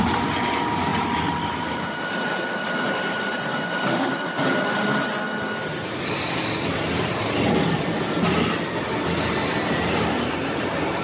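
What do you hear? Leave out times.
Gear hobbing machine running, its hob turning in the teeth of a large cast spur gear.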